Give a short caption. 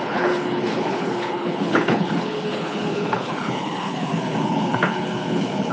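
Fukuoka City Subway 1000N-series car's Hitachi two-level IGBT VVVF inverter whining in falling tones as the train brakes toward a station stop, over the steady rumble of wheels on track, with a few short clicks, heard inside the car.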